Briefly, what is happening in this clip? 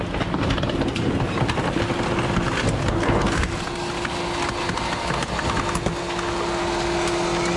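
Rear-loading garbage truck running with a steady hum from its engine and hydraulics, with scattered cracks, knocks and clatter as a couch is heaved into the hopper on top of chairs.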